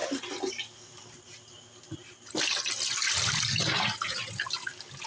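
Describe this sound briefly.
Water splashing and running in a stainless steel sink as it is rinsed by hand.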